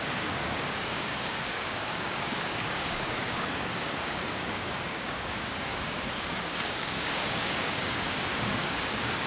Soundscapes > Urban
WATRSurf-Gulf of Mexico Outgoing Tide from West Beach Pass into Gulf, rushing water, nearby fishermen, surf 10PM QCF Gulf Shores Alabama
Outgoing Tide from West Beach Pass into the Gulf of Mexico, summer, night. Rushing water, nearby fishermen
ambience, beach, fisherman, gulf-coast, nighttime, surf, water, waves